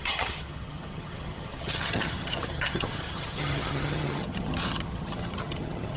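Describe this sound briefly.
Metal clinks and knocks of hand tools and parts as mechanics work under a car raised on a lift to remove its engine.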